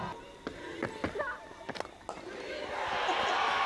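Cricket bat striking the ball for a lofted shot, one of a few sharp knocks, then crowd noise swelling through the last second or so as the ball carries over the fielders.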